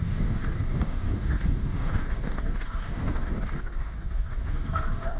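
Mountain bike descending a rocky gravel trail at speed: heavy wind rumble on the microphone, with the tyres crunching and the bike rattling over stones. A short, high brake squeal comes near the end.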